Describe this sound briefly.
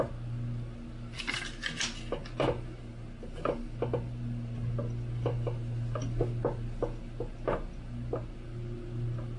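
Hand-work on a 3D printer bed: tape backing paper rustling, and a scattered run of light clicks and taps as the adhesive magnetic sheet is pressed down, over a steady low hum.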